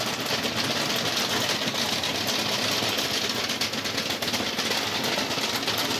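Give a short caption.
Small electric gear motors of a homemade RC excavator running continuously as the machine turns on its tracks and swings its upper body, a steady, dense whirring buzz with a fine rattle of gears.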